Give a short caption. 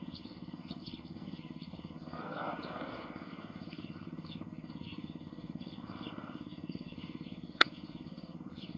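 Outdoor background of a steady low hum with faint short chirp-like sounds, broken by a few single sharp clicks.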